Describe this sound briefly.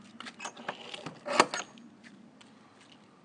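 A blue plastic wheeled trash bin being handled, with scattered footsteps, knocks and rustles.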